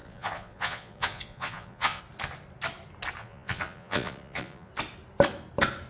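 Wooden pestle pounding raw marinated meat in a stone mortar, a steady run of strokes about two to three a second, to crush the meat for kuchla gosht.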